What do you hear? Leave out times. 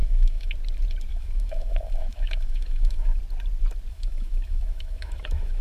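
Water noise heard through an underwater camera held below the surface: a constant low rumble.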